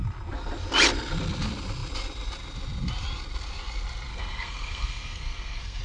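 Mugen MGT7 radio-controlled car pulling away at speed down the road, with a short loud rush about a second in, over a steady low rumble of wind on the microphone.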